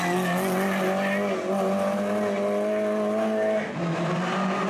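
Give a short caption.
Renault Clio rally car engine running hard at high revs, its pitch rising and falling with throttle and gear changes.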